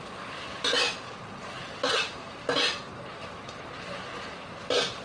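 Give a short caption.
Metal spatula scraping and clacking against a wok while stirring okra and scooping it out onto a plate, in short irregular strikes.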